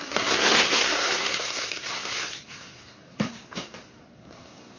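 Crumpled newspaper packing crinkling and rustling as it is pulled out of a styrofoam-lined shipping box, loud for about two and a half seconds, then dying down. A single sharp click about three and a half seconds in.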